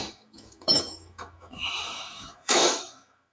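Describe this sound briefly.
Hands handling removed bolts, a tool and the golf cart windshield's frame: a series of separate sharp clicks and knocks of hard plastic and metal.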